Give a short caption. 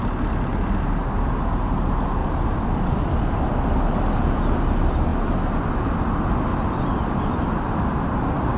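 Steady low outdoor rumble, like distant traffic and site background noise.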